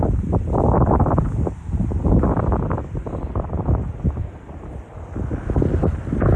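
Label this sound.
golf club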